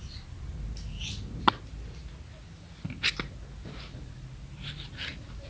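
A few faint clicks and taps from small objects being handled and set down on a concrete ledge: a sharp click about one and a half seconds in, then two more a little past the middle, over quiet background noise.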